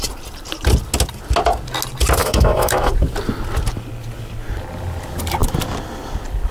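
A cluster of knocks and rattles in the first three seconds, then only a low steady background: a just-caught hogfish and the fishing tackle being handled and set down on a fibreglass boat deck.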